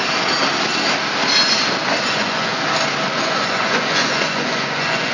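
Indiana Harbor Belt 3GS21B genset switcher locomotive passing close by, its diesel engines running over steady wheel-on-rail noise, with a faint wheel squeal.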